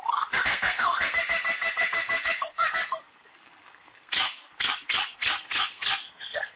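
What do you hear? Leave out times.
Superb lyrebird singing a varied run of mimicked calls.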